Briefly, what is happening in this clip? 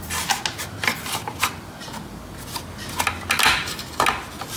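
Plastic arch pieces of a Faller viaduct model kit being pressed and adjusted by hand in clamps.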